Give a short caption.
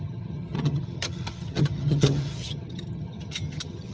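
A car idling, heard from inside the cabin as a steady low hum.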